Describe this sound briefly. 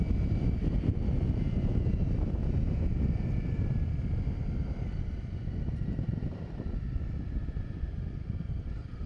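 Honda CRF250 Rally's single-cylinder engine running under way, with wind rushing over the camera microphone.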